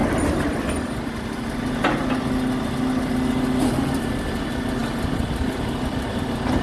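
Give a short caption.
Recycling lorry's diesel engine running steadily, with a few sharp knocks and bangs.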